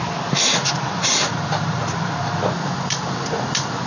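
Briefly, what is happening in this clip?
Sharp mechanical clicks: a couple of single clicks.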